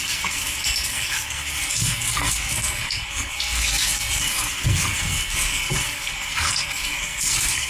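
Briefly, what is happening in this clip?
Kitchen tap running into a sink as mackerel pieces are rinsed in a wire basket, with scattered knocks as the pieces are handled and set down.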